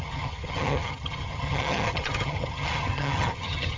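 Rustling and light knocks from handling a mesh landing net in an aluminium boat, with a couple of sharp clicks and a low rumble of wind on the microphone underneath.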